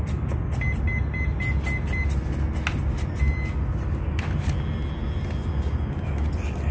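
The electric RC plane's speed controller sounding its start-up beeps after the flight battery is connected: six short high beeps in a row, then one longer beep, the usual cell-count-then-armed pattern. Under them a steady low rumble, with a few sharp clicks as the canopy is handled.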